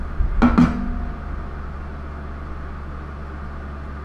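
A metal fork clinking as it is put down on the paper towel and table, with a brief ring. A steady low hum follows.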